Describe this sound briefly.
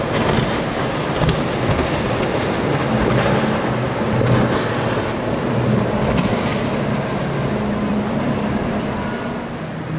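Powerboat engines running over the wash of waves and wind.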